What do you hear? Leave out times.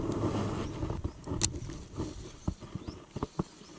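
Low rumble of wind on the microphone over water noise around a fishing kayak, with a few sharp clicks and knocks of a paddle and a spinning rod and reel being handled.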